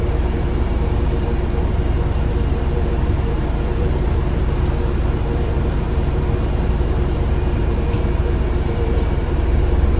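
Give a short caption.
Interior of a MAN Lion's Intercity LE 13 diesel bus under way.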